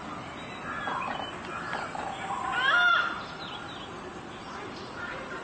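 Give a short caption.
Malabar grey hornbill calling.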